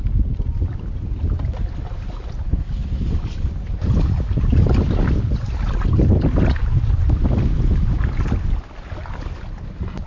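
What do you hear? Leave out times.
Wind buffeting the microphone, with water lapping against a small wooden boat on choppy water.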